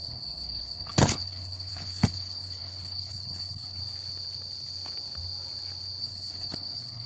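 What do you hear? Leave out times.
Insects shrilling on one steady high note. A few sharp knocks cut across it.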